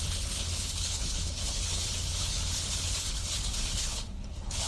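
Steady noise inside a car driving through a thunderstorm: a low road rumble under a loud hiss, with the hiss cutting out briefly about four seconds in.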